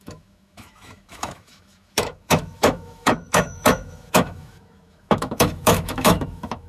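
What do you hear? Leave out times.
A steel repair panel being knocked and pressed into place against a classic Mini's cross member during a test fit.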